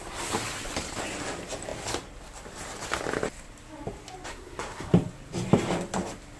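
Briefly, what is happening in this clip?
Plastic packaging bag crinkling and rustling while cardboard packaging is handled and slid against the fibreboard pegboard.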